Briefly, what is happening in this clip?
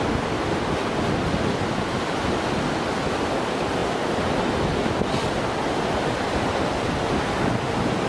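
Steady surf washing onto a sandy beach, with wind buffeting the microphone.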